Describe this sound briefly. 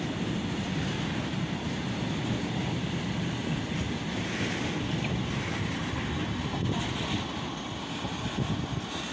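BTPN petroleum tank wagons of a long goods train rolling past on the rails.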